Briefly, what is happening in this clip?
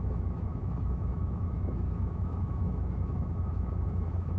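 The SEA PASEO cruise ferry running steadily under way. Its engines make a low rumble, with a faint, steady, higher hum over it.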